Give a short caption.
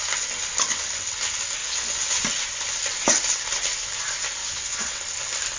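Onions and chillies sizzling in hot oil in a large wok, with a few light clicks.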